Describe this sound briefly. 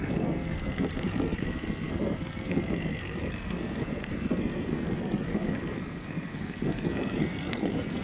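Tractor diesel engines running steadily under load, pulling a cultivator through the soil.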